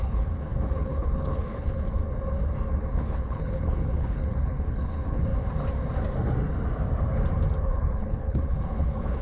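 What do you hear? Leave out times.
Interior running noise of a JR East E231 series commuter train, heard from the upper deck of a bilevel Green car: a steady low rumble of wheels on track with a hum of several steady tones over it.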